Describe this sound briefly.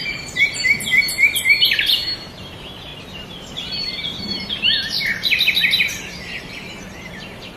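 Birds chirping in three short bursts.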